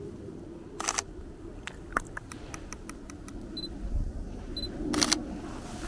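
Sony a7III camera shutter firing a quick burst of about eight clicks, with a few short high beeps and two short hissing sounds around it.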